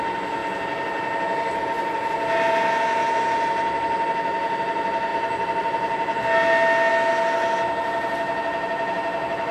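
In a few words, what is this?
lathe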